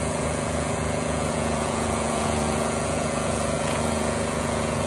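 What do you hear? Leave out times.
Intimidator stump grinder's engine running steadily while its cutter wheel grinds a tree stump.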